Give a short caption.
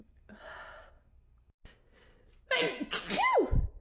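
A woman sneezing in a fit.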